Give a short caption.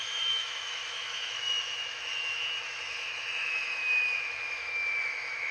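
HO-scale model gas-turbine locomotive's ESU LokSound V5 sound decoder playing its turbine shutdown sound through the model's speakers. A loud jet-like rush carries a whine that falls slowly in pitch as the turbine winds down.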